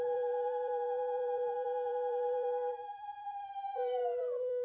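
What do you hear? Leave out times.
Conch shells (shankha) blown in long held notes, two steady tones sounding together.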